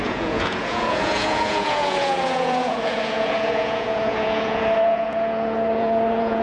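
Formula 1 cars' 1.6-litre turbocharged V6 engines running at speed on the circuit. The engine note falls in pitch over the first three seconds, then holds steady.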